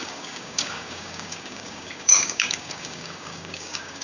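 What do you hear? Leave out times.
Metal fork clinking and scraping against a bowl of noodles and greens, mixed with chewing.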